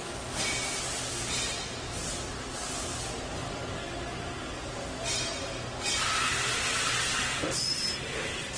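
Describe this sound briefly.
Fanuc RoboDrill Alpha T10-C machining center cycling through a tool change, with its 10-station tool carousel indexing: repeated bursts of air hiss over a steady machine hum.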